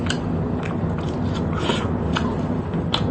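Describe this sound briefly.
Cooked sea snails being eaten by hand: a steady scatter of sharp clicks of shells and toothpick, with chewing and sucking.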